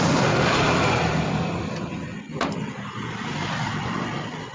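A motor engine running in the background, loudest in the first second and then fading to a steady lower hum. There is one sharp click about two and a half seconds in.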